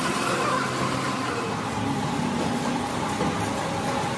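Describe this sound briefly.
Steady machine-shop din of machinery running.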